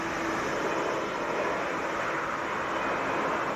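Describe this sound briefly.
Airbus A350 jet engines (Rolls-Royce Trent XWB turbofans), loud and steady.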